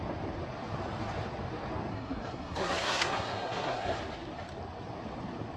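Steady road and wind noise of a car driving on the highway, with a louder hiss swelling briefly about two and a half seconds in.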